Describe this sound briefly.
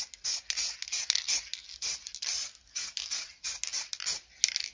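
Gloved hands rubbing small blackened steel parts with a pad in a plastic tray.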